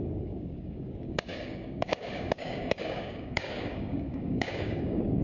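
Distant shotgun shots at driven pheasants: about seven sharp reports between about one and a half and four and a half seconds in, a few in quick pairs. A steady low wind rumble on the microphone runs underneath.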